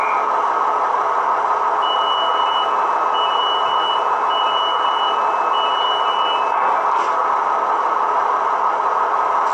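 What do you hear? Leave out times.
Sound decoder of a Roco H0 model of the DB class 628 diesel railcar, played through the model's small speaker: the diesel engine running steadily.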